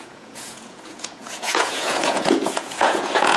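Paper pages of a ring-bound service manual being handled and turned, rustling, with a few sharp ticks and a louder swish of a page near the end.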